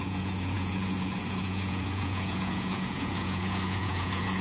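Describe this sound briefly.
Kubota DC-70 rice combine harvester running under load as it cuts and threshes rice.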